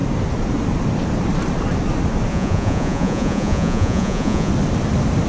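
Wind buffeting the camera's microphone: a steady rushing rumble, heaviest in the low end.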